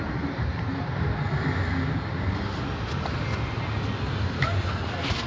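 Steady low rumble of road traffic and cars, with faint voices in the background and a few sharp clicks near the end.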